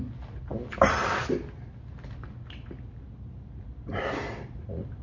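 A man's short, sharp breaths, three of them with quiet between.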